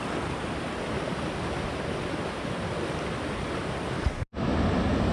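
Steady rush of a fast forest creek tumbling over rocks. It cuts out for an instant just before four and a half seconds in, then resumes slightly louder.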